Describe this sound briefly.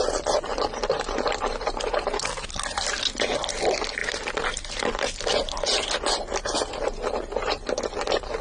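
Close-up eating of spicy sauced fried chicken: crisp crunches from bites into the coated chicken, mixed with wet chewing, in a dense run of sharp crackles.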